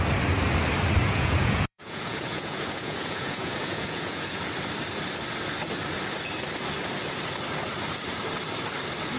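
Steady hiss of a heavy downpour. About one and a half seconds in it cuts out for a moment, then resumes as the steady hiss of rain and hail falling.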